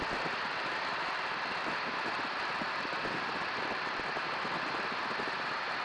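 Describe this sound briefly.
Biplane engine running steadily in flight, under a constant rush of wind past the wing.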